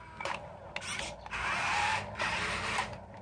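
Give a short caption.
The small electric motors of a radio-controlled wheel loader whirring in short stop-start bursts as it drives and works its bucket.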